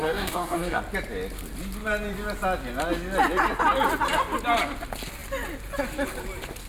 普天宮, Fangyuan Township - in front of the temple
In the square in front of the temple, Tourists and vendors, Traffic Sound, Zoom H4n+ Soundman OKM II, Best with Headphone( SoundMap20140105- 3 )
Fangyuan Township, 芳漢路芳二段161巷100號, January 2014